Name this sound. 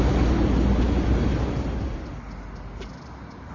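vehicle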